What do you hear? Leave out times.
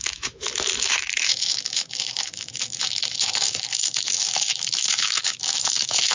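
Thin clear plastic bag crinkling as it is picked at, pulled and torn open by hand.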